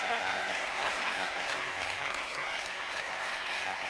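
Large arena audience applauding steadily.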